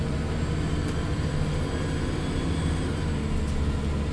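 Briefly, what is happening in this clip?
Scania OmniLink CL94UA articulated city bus's diesel engine idling steadily.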